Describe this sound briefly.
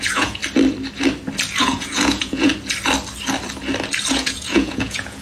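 Hard ice cracking and crunching in quick, irregular crisp snaps as chunks are broken off a frozen block by hand and chewed.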